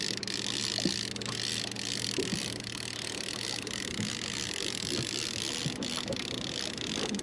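A boat's motor running with a low, steady hum, under an even hiss of wind and water.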